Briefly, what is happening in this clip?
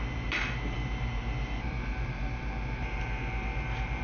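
Foil lasagna tray handled and set onto a wire oven rack.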